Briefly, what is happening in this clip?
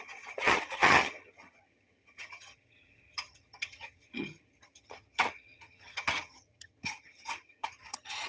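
Aluminium stepladder clattering and knocking against a concrete drain as it is lowered in.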